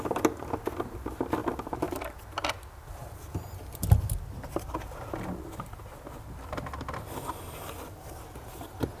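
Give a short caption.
Scattered light clicks, taps and rustling from gloved hands and tools handling the plastic air filter housing and nearby hoses and wiring.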